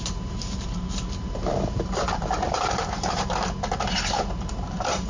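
Baseball card being slid into a soft plastic penny sleeve and then into a rigid plastic top loader: light plastic rustling and scraping with small clicks, bunched in the middle with one last scrape near the end.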